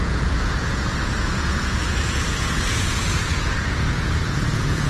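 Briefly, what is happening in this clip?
Road traffic on a rain-soaked city avenue: cars hissing through water on the wet road, swelling as several pass by, over a steady low rumble and the hiss of heavy rain.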